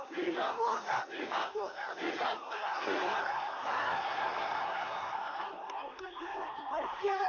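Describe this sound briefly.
A football team huddled together, many players shouting and yelling at once in a pregame rally cry.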